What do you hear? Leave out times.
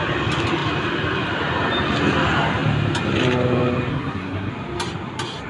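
Steady street traffic noise from passing vehicles.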